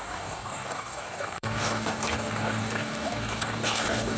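Shallow rocky stream running, with a steady low hum that comes in about a third of the way through. There are a few short wet bites into watermelon, one near the end.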